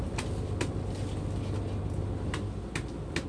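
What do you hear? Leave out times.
Fishing boat's engine and drum net hauler running with a steady hum while a lobster net is hauled aboard, with irregular sharp clicks and knocks from the net gear.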